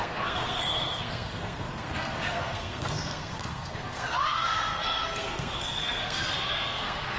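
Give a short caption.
Volleyball being struck in a rally, sharp hits over a steady hum of voices in a large hall.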